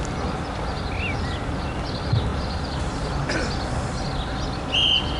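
Referee's whistle blown once, a short steady high blast about four and a half seconds in, over steady wind noise and faint distant shouts. A single thud about halfway through.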